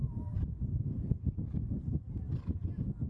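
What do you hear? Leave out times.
A show-jumping horse cantering on turf, its hoofbeats coming as irregular thuds over a constant low rumble.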